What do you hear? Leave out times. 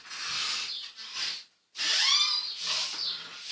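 High-pitched squealing from a person's voice, sliding up and down in pitch, repeated several times with short gaps.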